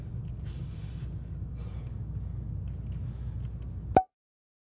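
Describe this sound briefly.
Short, forceful breaths, noisy exhalations and intakes, from bodybuilders tensing into a pose, over a steady low room hum.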